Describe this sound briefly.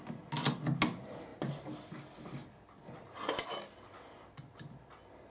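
Four-jaw lathe chuck being adjusted by hand: a chuck key clicking and clanking in the jaw screws, and a metal plate knocking against the steel jaws as it is set in place. Irregular metallic knocks and rattles with a slight ring.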